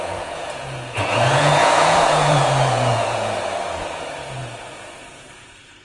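Bosch GOF 1600 (MRC23EVS) router motor switched on through a homemade external switch: it starts abruptly about half a second in with a rising whine, then coasts down and fades out near the end. A fainter earlier run is already winding down before it starts.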